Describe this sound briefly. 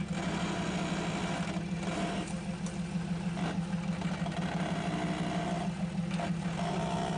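Jeep Wrangler YJ engine running steadily at low revs as the Jeep crawls slowly through a rough off-road ditch.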